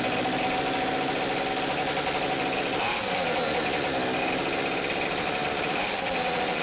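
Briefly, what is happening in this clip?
Pocket bike's small two-stroke engine running, its freshly repaired clutch working again, revved up and down several times between steadier running.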